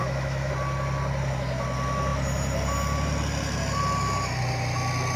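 LGMG MT60 mining dump truck's reversing alarm beeping, six half-second beeps about once a second, over the steady drone of its diesel engine.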